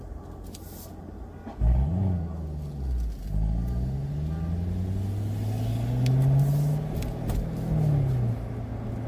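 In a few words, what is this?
car engine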